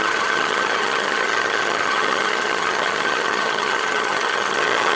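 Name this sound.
machine noise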